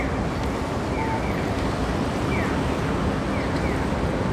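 Steady city street noise, heaviest in the low end, with a few short high chirps that slide down in pitch, roughly once a second.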